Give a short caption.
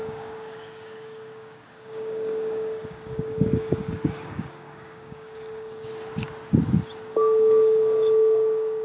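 Frosted crystal singing bowl being sung with a wand around its rim.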